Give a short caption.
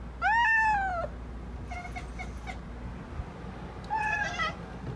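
A domestic cat meows again and again: about ten short meows that rise and fall in pitch, with a few quicker chirps between them.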